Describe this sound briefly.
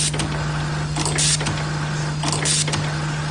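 ZOYER automatic button-sewing machine at work.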